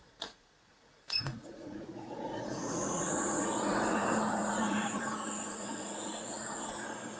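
Hot air rework station switching on with a click, its blower fan then spinning up into a steady airy hiss with a low hum, swelling over a couple of seconds and settling to an even blow.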